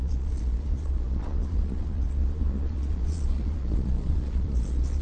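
A marker writing on a whiteboard in short, faint strokes, over a steady low electrical hum.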